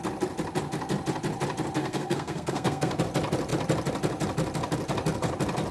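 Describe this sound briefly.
CNY computerized embroidery machine stitching a design, its needle mechanism clacking in a rapid, even rhythm. It runs steady on a cracked timing belt that was left unreplaced; the technician calls its sound now a stable "krak-krak-krak".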